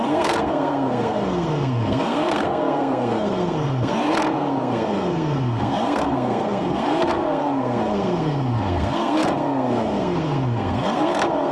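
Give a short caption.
Twin-turbo V8 of a tuned 720 hp BMW M5 F10 with Akrapovic exhaust, revved while standing.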